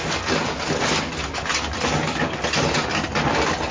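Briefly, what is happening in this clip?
Loose plastic Lego bricks clicking and clattering against each other as hands rummage through and sort a pile of them.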